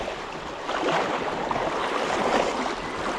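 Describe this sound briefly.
Wind gusting across the microphone with small waves lapping at the reservoir shore: a steady rushing noise that swells and dips, with no engine or voice.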